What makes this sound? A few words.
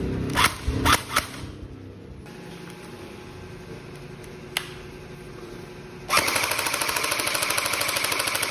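gel blaster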